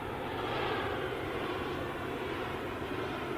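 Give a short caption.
Jet-engine noise of a landing Embraer E190-E2 airliner and its Pratt & Whitney PW1900G geared turbofans, a steady rushing sound with a faint whining tone.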